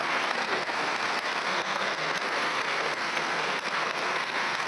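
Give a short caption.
Large stadium crowd applauding steadily, a dense unbroken patter of many hands clapping.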